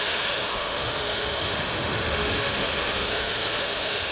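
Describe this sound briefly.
Boeing 737 MAX 8's CFM LEAP-1B turbofan engines running at low taxi power: a steady jet whine over a continuous rush of engine noise.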